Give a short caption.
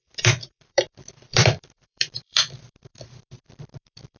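Plastic screen bezel of an HP EliteBook 830 G5 laptop being pressed back onto the display lid.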